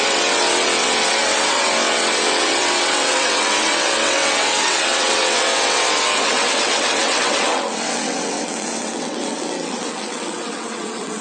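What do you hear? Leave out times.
Harley-Davidson V-twin touring motorcycle engine in a dyno pull.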